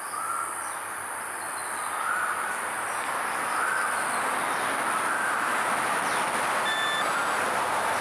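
Walkera V450D03 electric RC helicopter spooling up: the motor and rotor make a hiss that grows steadily louder. Short chirps recur about once a second over it.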